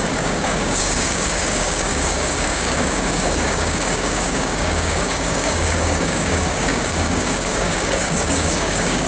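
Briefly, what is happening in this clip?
Food sizzling in a hot wok.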